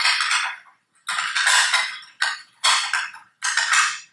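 Half a dozen short bursts of high, bright metallic clattering and jingling, each starting sharply and dying away within about half a second, with silent gaps between.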